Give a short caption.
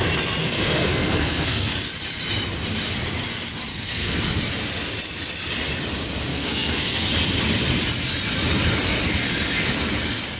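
Double-stack container freight train passing close by: a steady rumble and clatter of steel wheels on the rails, with thin high-pitched wheel squeals over it.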